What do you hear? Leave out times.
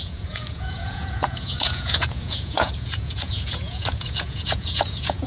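Chickens clucking in the background, with a scatter of sharp clicks and knocks throughout that are louder than the clucking.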